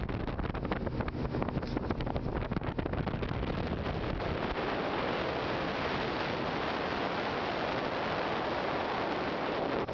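Wind buffeting the microphone over the running motor and water rush of a small fishing boat underway, a loud steady rumble with no clear engine note.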